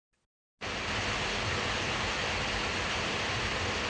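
Steady hiss of background noise from an unmuted video-call microphone. It cuts in suddenly about a second in, after dead silence.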